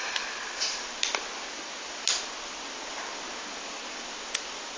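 Low room hiss with a few faint, sharp clicks, the loudest about two seconds in.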